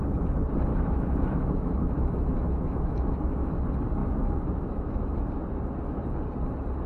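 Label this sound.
car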